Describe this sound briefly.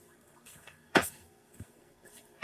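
Sharp knocks and clicks of objects being handled on a counter.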